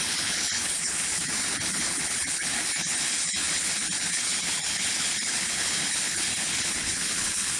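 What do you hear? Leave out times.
Turbofan engines of a business jet running at idle: a steady hiss with a thin, high whine.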